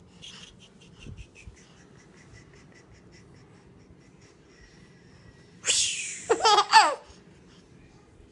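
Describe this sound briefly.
A baby laughing in three bouts.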